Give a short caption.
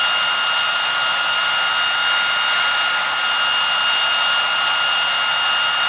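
Rolls-Royce Spey turbofan engines of a Hawker Siddeley Nimrod running at high power on the ground: a loud, steady jet rush with a high whine.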